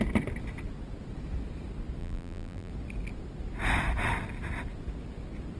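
Handling noises as a small sea bream is lifted out of the water and taken off the hook over a plastic kayak: a quick cluster of knocks and rattles just after the start, then a rush of noise lasting about a second around three and a half seconds in.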